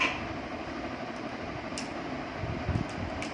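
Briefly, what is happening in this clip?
Steady rushing noise of heavy rain, with a few short clicks and crunches from monkeys eating snack chips.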